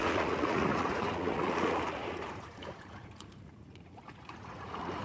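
Sea waves washing against a rocky shore, a steady rushing that dies down about two and a half seconds in.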